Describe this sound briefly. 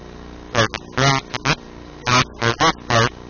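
Speech in short, harsh-sounding bursts that are hard to make out, over a steady electrical hum.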